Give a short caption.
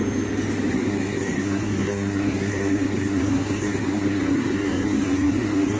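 Asphalt paver's diesel engine running steadily at close range, a constant loud drone with a low hum, as the paver lays the bituminous concrete course.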